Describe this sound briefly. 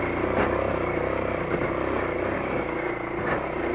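Motorcycle engine pulling the bike up a steep, rutted dirt trail.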